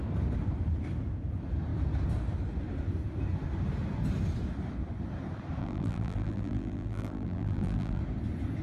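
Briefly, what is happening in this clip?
Double-stack intermodal container train rolling past, its freight cars' wheels making a steady rumble with repeated clacks over the rail joints.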